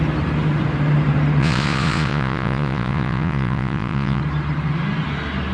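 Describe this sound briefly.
Highway traffic: a heavy vehicle's engine drones steadily, its pitch wavering.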